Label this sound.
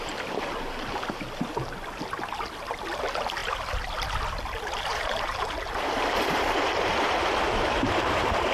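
river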